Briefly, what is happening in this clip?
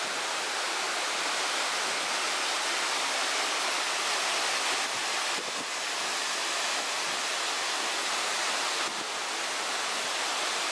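Large waterfall's steady rush of water pouring over a broad rock face and crashing onto the rocks below.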